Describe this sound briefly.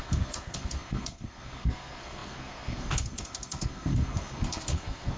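Computer keyboard being typed on.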